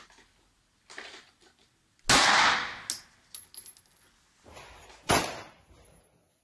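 Two pistol shots from a Walther PPQ Q4, about three seconds apart, the first with a long echoing tail. A few light metallic clinks follow the first shot.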